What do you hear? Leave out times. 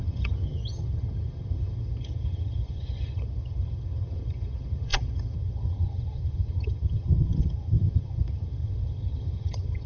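A spinning rod and reel being fished from a boat.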